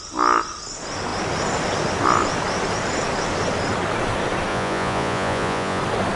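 Two short croaking animal calls, a louder one about half a second in and a fainter one about two seconds later, over a steady rushing noise that swells up in the first second. Faint high chirps repeat at an even pace in the background.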